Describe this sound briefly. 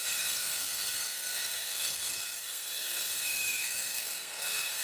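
Handheld electric circular saw cutting lengthwise along the edge of a wooden window sash, the motor running steadily under load as the blade chews through the wood.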